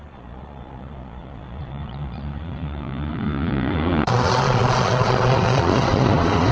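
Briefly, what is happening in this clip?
Twin-engine private business jet taking off and climbing overhead: its jet engines run as a steady roar that grows steadily louder.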